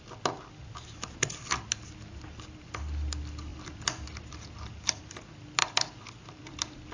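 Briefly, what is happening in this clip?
Irregular small metallic clicks and ticks of a hook pick and tension wrench working the pins of an Assa pin-tumbler lock cylinder during single-pin picking, some of them coming in quick little clusters.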